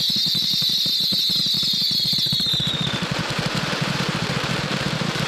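A 500 gram consumer firework finale cake firing its tubes in fast succession: a dense, rapid run of launch thumps. A high whine fades out about two and a half seconds in, and a wash of crackling from the crackling mines and stars builds over the second half.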